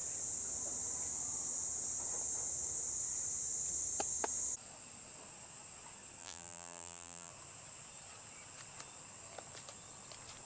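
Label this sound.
insects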